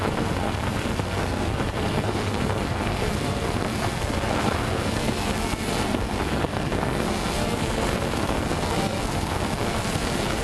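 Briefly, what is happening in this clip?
A small multirotor drone's motors and propellers running in flight, a steady hum that holds its pitch.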